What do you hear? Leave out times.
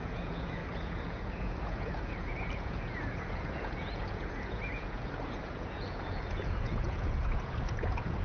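River water flowing steadily, with faint bird chirps and a few scattered small clicks.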